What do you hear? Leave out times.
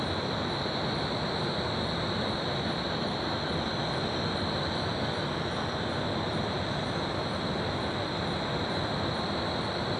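Steady rush of flowing river water with a continuous high-pitched cricket trill over it.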